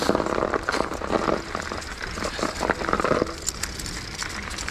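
Mountain bike's soft, low-pressure plus tyres rolling over a snow-covered dirt trail, giving a run of irregular crunching crackles over a low steady rumble.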